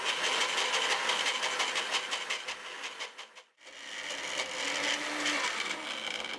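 Magic Bullet personal blender's motor running in two pulses as the cup is pressed onto the base, churning a thick pesto of basil, sunflower seeds, parmesan and oil. It cuts out briefly a little past halfway, runs again, then stops near the end.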